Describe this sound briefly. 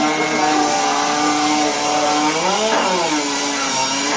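Chainsaw engines running. Beneath a steady note.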